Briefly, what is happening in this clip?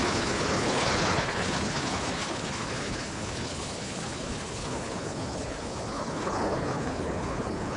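Ocean surf washing and breaking around the wader's legs, a steady rush that swells louder a few times as waves come in, with wind buffeting the microphone.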